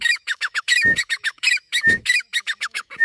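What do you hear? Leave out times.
Teetar (francolin) calling.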